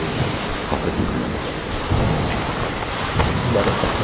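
Low, irregular rumbling thumps and a few soft knocks as a Torah scroll is covered and a prayer book is handled on the wooden reading table, picked up close to the microphone.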